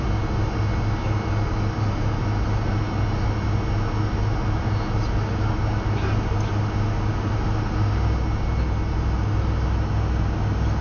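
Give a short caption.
Cabin sound of a Fokker 100 taxiing, heard from a seat beside its rear-mounted Rolls-Royce Tay turbofans: a steady drone at low taxi power, a deep hum with a few held whining tones over it.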